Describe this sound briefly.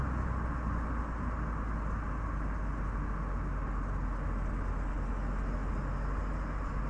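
Car driving with steady tyre and road noise under a low engine hum.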